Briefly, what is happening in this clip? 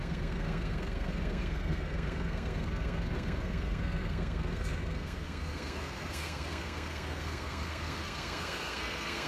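2007 Scania K230UB bus's diesel engine running steadily with a strong low hum, heard from inside the passenger cabin.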